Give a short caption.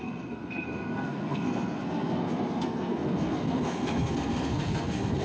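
Sydney Light Rail Alstom Citadis low-floor tram passing close by on a curved junction, its steel wheels rumbling on the rails. Thin high-pitched wheel squeals rise and fade at several points.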